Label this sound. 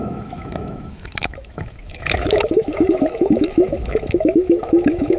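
underwater bubbles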